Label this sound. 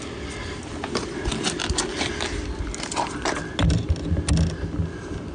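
power drill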